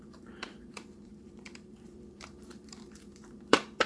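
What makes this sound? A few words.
packaging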